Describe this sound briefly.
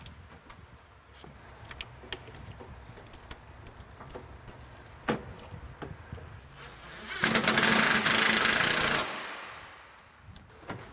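Clicks and knocks of plastic and metal as a radiator is worked into place.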